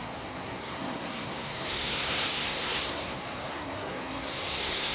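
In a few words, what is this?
chemical reaction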